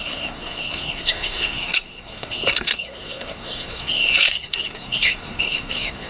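Chickens chirping with short, repeated high calls. A few sharp knocks and clacks come about two, three and four and a half seconds in as the wooden nest box's hinged lid and latch are handled and shut.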